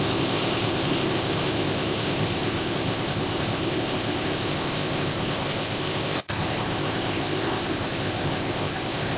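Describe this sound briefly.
Steady hiss with a constant low hum from the running Walter Helitronic Vision CNC tool grinder.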